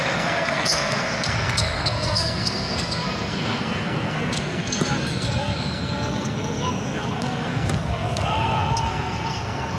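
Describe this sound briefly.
Live basketball in an indoor arena: a basketball bouncing on the hardwood court, and sneakers squeaking in short high chirps, over the steady murmur of voices in the hall.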